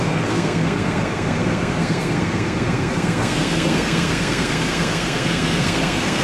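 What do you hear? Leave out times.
Steady workshop background noise with a low hum.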